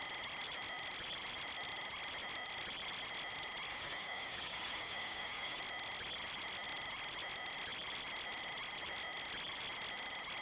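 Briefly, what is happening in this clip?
A loud, steady high-pitched whine over a constant hiss, unchanging throughout.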